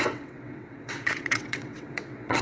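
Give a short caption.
Irregular sharp clicks and light taps, often in quick runs of two or three, from a brush working seasoned sauce over a salmon fillet and vegetables in a plastic-lined glass baking dish. A steady low hum runs underneath.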